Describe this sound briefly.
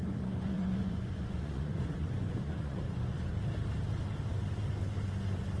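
Subaru WRX's turbocharged FA20 flat-four engine heard from inside the cabin while lapping on ice, over steady tyre and road noise from studless winter tyres.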